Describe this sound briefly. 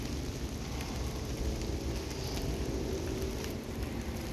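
Steady rain falling in woodland, with scattered raindrops ticking, over a low steady rumble.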